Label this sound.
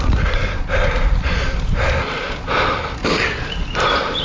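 breathing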